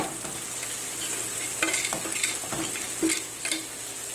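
Fried cauliflower florets being scraped from a steel bowl with a wooden spatula into a wok of sizzling sauce and capsicum. A steady sizzle runs underneath about seven short scrapes and knocks.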